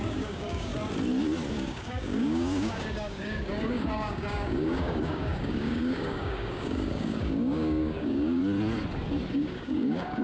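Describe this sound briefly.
Two-stroke enduro motorcycle engine revving hard under race riding, its pitch climbing and dropping back in repeated sweeps as the throttle opens and shuts through gears and corners.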